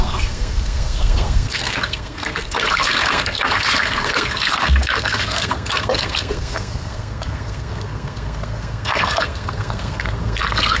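Water sloshing and splashing in a metal basin as hands rinse a gutted duck carcass, in irregular bursts, heaviest through the middle and again twice near the end.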